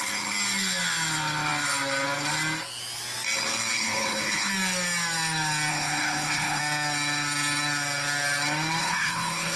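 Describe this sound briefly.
Handheld rotary tool with a small ball burr grinding a hole into a terracotta clay tray: a high motor whine that sags in pitch as the bit bears down and recovers as it eases off.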